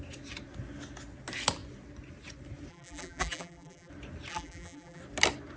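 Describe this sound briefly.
Paper message cards being handled and flipped on a loose pile of cards.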